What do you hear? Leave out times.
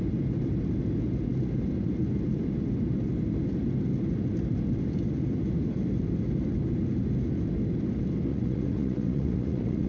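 Jet airliner cabin noise in flight: a loud, steady low rumble of engines and airflow that does not change.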